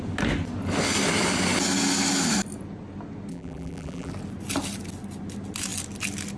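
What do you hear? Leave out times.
Kitchen food-prep sounds: knocks, clinks and scrapes of a knife and utensils on a wooden cutting board and steel bowls, over a steady low hum.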